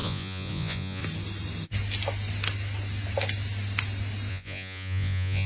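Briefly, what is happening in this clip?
Beef on skewers sizzling in an electric oven, a steady hiss with scattered small crackles and pops of spattering fat, over the oven's steady low hum.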